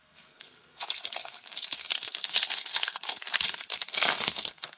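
Foil trading-card pack wrapper being torn open and crinkled by hand. A dense crackling that starts about half a second in and keeps going.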